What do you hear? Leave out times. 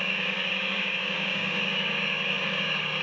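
FPV quadcopter's brushless motors and propellers whining, the pitch rising and falling with the throttle as it flies fast and low.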